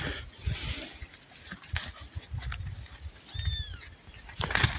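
A young horse breathing and snuffling through its nose close to the microphone, with a short noisy burst near the end.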